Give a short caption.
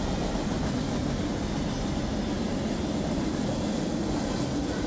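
Long freight train of covered hoppers and tank cars rolling past at speed: a steady, unbroken rumble of steel wheels on the rails.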